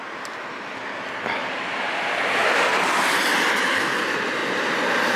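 A road vehicle approaching and passing close by on the road: tyre and engine noise swells over the first three seconds, then stays loud.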